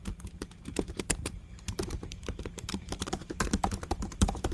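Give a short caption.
Typing on a computer keyboard.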